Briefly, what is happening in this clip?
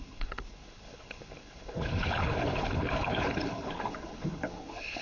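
Scuba diver breathing through a regulator underwater: three long bursts of bubbling exhaled air.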